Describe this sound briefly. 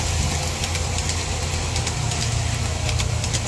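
Model train running on a layout: a steady low motor hum with frequent light clicks of the wheels over the track joints.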